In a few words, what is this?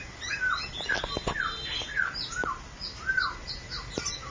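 magpie-robin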